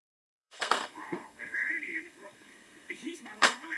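Voices talking, with two sharp slaps: one about a second in and a louder one near the end.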